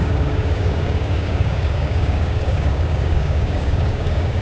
Veerweg, Bronkhorst, Netherlands - Kunstgemaal Aeroplane attacking Geese
Aeroplane, geese. Road and river traffic in distance
Zoom H1.